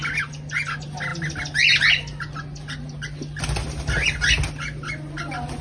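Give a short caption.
Cockatiels in an aviary: a handful of loud calls stand out over a constant twitter of short chirps.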